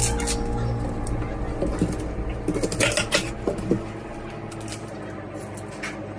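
A kitchen knife working on an onion: faint scraping, then a quick run of sharp knocks of the knife blade against the counter board about three seconds in.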